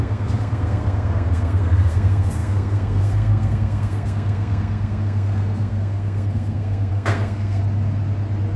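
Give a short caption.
A steady low motor hum.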